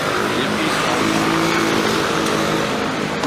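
Motor scooter engine running close by, with a steady hum strongest through the middle, over busy street noise.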